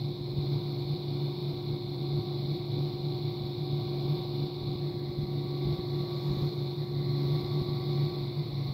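Electric potter's wheel running with a steady low hum as a clay cup is thrown on it.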